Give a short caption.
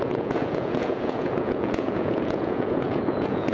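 Many fireworks and firecrackers going off at once across a city, merging into a continuous din of bangs and crackles, with a few short falling whistles.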